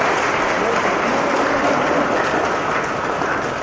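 A crowd applauding steadily in a dense wash of clapping, with voices mixed in. It cuts off abruptly at the end.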